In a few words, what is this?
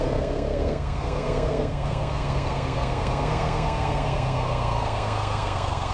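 motorcycle engine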